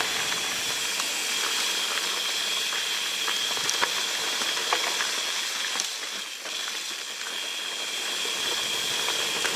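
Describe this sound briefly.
Mountain bike rolling fast down dirt singletrack, heard from a handlebar-mounted camera.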